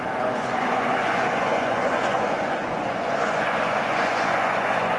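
Westland Sea King HAR.3A helicopter in a low hover, its twin Rolls-Royce Gnome turboshaft engines and main and tail rotors making a loud, steady noise.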